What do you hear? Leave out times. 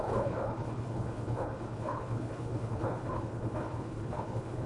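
A steady low hum runs throughout, with faint, scattered short sounds above it.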